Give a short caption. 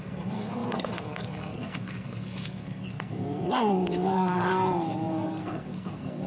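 Cats growling over food, low and wavering.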